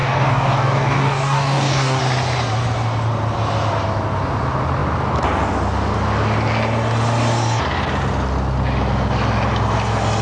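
Kawasaki ZZR1100 sports bike's inline-four engine running at fairly steady revs while cornering, its pitch stepping about seven and a half seconds in.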